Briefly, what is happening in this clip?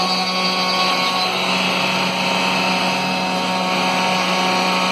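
Router spindle of a Maslow CNC running steadily while its bit cuts a slot through plywood: a constant motor hum under a rough, wavering cutting noise.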